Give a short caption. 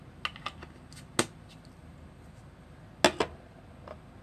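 Sharp clicks and taps from a glass spice jar and its plastic lid being handled over a bowl as seasoning goes in. They come singly and in quick pairs.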